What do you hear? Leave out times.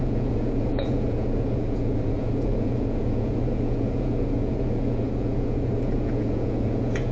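Steady, loud mechanical hum with a low drone, such as running kitchen ventilation or appliances.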